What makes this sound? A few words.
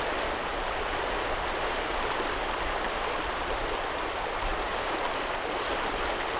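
river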